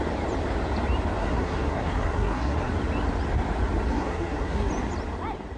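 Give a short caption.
A steady low rumble with small birds chirping high over it.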